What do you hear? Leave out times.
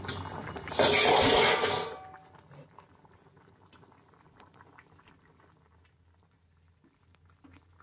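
Chicken stew bubbling at a boil in a pan, with a metal spatula clinking and scraping against the pan as it is stirred.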